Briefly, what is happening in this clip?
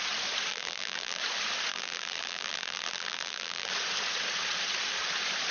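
Drainage-ditch water rushing steadily through a culvert as a beaver-dam clog starts to break loose, the flow growing slightly louder over the stretch. A few sharp ticks stand out.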